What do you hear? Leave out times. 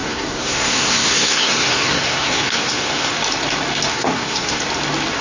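Drumstick-leaf rice-flour rotti deep-frying in hot oil in a kadai.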